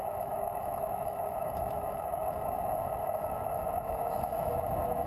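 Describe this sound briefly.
Steady rolling hum of a mountain bike riding on asphalt, with road and wind noise.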